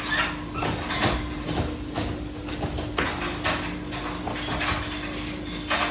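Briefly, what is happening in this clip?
Irregular rustling, scratching and light taps.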